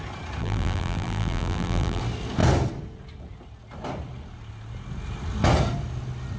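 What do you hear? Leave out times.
Dump truck's diesel engine running steadily while the tipper bed lifts and unloads soil.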